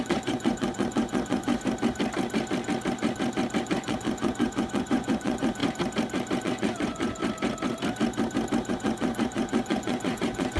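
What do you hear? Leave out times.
Brother home embroidery machine stitching out a design: a steady, unbroken run of rapid needle strokes over a constant motor tone.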